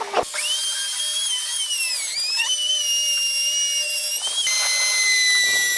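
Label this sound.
trim router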